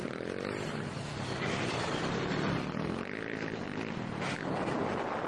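Dirt bike engines revving on a grasstrack circuit, their pitch rising and falling as the riders throttle through the muddy corners.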